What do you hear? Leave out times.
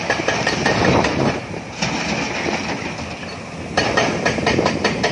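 Crawler excavators (an XCMG and a Tata Hitachi) digging broken rock: engines running under hydraulic load while the buckets scrape and lift stone, with dense clattering and knocking of rocks.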